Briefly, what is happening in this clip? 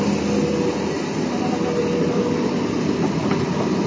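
LiuGong 922E excavator's diesel engine running steadily under load while the machine's upper structure swings round on its tracks.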